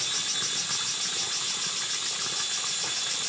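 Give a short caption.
A dense, high-pitched chorus of forest insects with rapid pulsing calls.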